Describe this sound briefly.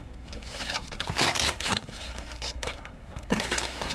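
Hands rummaging through a cardboard box of junk: paper, plastic and cardboard rustling and crinkling.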